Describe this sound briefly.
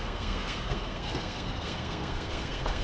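Freight train wagons rolling past on the rails.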